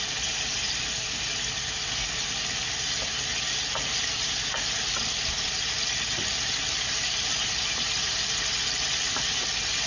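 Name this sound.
frying food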